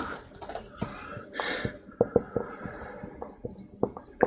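Dry-erase marker writing on a whiteboard: a quick, irregular run of short strokes and taps of the marker tip as words are written.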